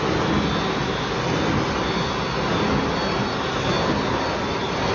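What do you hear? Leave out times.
A nine-blade paper straw making machine running: a steady, dense mechanical noise.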